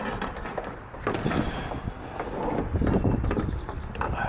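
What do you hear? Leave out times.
Several sharp clicks and knocks.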